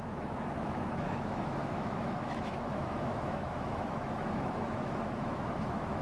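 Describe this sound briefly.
Steady roar of a Boeing 777-300ER's passenger cabin in flight, engine and airflow noise at cruise.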